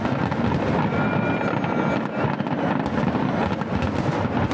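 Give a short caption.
An aerial fireworks display, with many shells bursting in quick succession. It makes a dense, unbroken stream of bangs, pops and crackling.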